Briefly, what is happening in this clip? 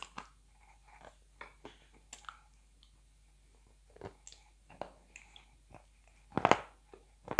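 Close-miked crunching and chewing as a person bites and chews hard white pieces.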